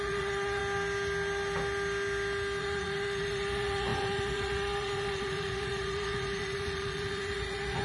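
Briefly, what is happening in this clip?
CNC spindle running with a steady whine while its small cutter mills a BGA chip off a laptop motherboard. Faint clicks come now and then as the machine moves.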